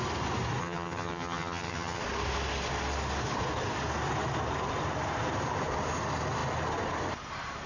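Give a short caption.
Hiroden electric tram running on street track amid city traffic.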